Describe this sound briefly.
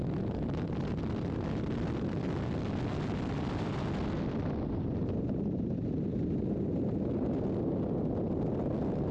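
Helicopter in flight: a steady heavy rumble of rotor and engine, with wind rushing over the microphone.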